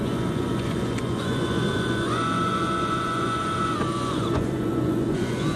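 DeWalt 20V cordless drill running and driving a self-tapping screw, its motor whine holding steady pitches and shifting up or down several times as the trigger is eased.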